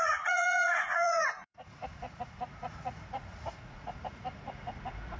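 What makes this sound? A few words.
rooster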